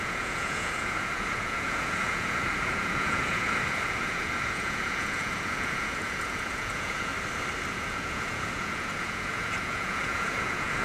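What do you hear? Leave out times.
Steady wash of surf breaking on rocks, with wind on the microphone.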